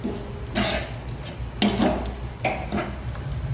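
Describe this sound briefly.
Slotted steel spoon scraping and stirring thick onion-tomato masala frying in a stainless steel kadhai.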